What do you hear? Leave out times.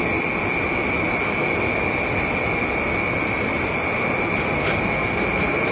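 Jet airliner on approach, heard as a steady distant rumble.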